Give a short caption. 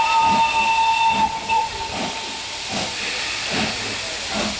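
Steam locomotive starting a train under heavy load.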